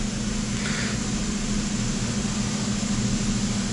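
Steady machine hum with a constant low tone over an even hiss, from shop machinery running at idle.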